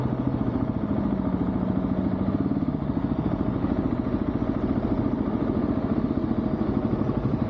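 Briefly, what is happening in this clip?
Supermoto motorcycle engine running steadily under the rider, heard from on the bike.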